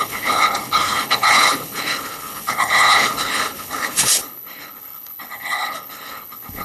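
A man panting in quick, frightened breaths. A sharp noise comes about four seconds in, and after it the breathing falls away.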